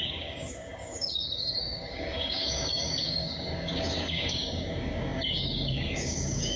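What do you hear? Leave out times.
Many birds chirping and singing in short, quick whistled phrases, over a low steady background hum, heard through a television's speaker.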